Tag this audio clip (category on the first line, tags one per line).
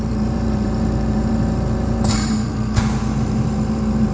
Sound effects > Objects / House appliances
air
cpap